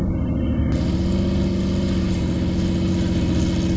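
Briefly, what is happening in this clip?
Piston engine of a small two-bladed Robinson helicopter running steadily on the ground, with fine rapid pulsing, as its rotors turn slowly before takeoff.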